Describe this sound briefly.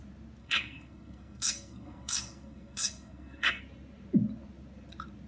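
Beatboxer performing the pattern 'ttk tttk nd' slowly.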